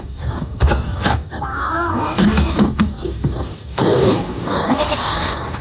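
A goat bleating once with a wavering pitch about two seconds in, amid a few sharp knocks and a rustling hiss later on as the herd crowds the feed tub.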